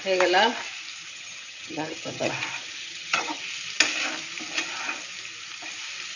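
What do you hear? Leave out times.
Radish slices sizzling as they fry in oil in a non-stick wok, with a metal spatula scraping and clacking against the pan as they are stirred.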